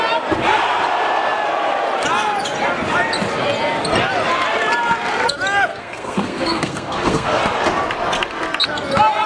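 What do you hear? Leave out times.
A basketball being dribbled on a hardwood gym court, under the steady hubbub of a packed crowd's voices and shouts.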